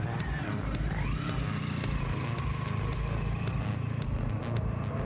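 Motorcycle-and-sidecar outfit's engine revving up as it pulls away about a second in, then running at a steady speed.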